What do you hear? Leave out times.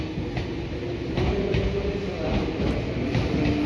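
Meitetsu 5000 series electric train pulling away from the platform and accelerating past, its motor whine rising slowly in pitch over the wheels clattering on the rail joints.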